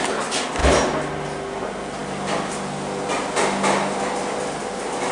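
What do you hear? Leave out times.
Elevator doors and fittings clunking and clicking.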